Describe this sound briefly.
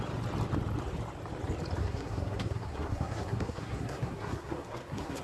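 Motorcycle engine of a tricycle running steadily on the move, with wind rushing over the microphone and light rattling from the ride.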